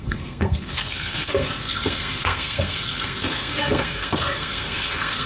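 Kitchen tap turned on about a second in, water running steadily into a stainless steel sink, with two sharp knocks of things being handled in the sink.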